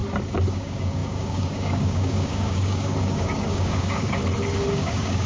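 Boat engine running steadily with a low, even drone.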